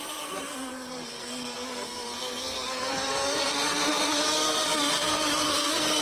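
OS 21XM 3.5cc glow (nitro) outboard engine of a radio-controlled tunnel hull boat running at speed with a steady pitched buzz. It fades for a second or two, then grows louder again from about two and a half seconds in.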